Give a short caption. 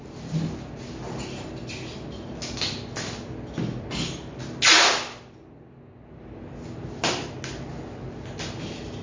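Clear packing tape being pulled off its roll in several long rasping strips and pressed onto a cardboard box, with handling rustles and taps between.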